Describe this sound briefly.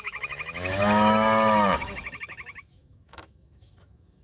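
Cows mooing.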